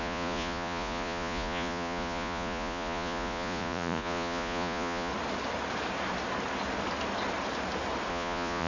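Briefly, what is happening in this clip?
Steady heavy rain falling on a clay-tiled roof, a dense, even patter.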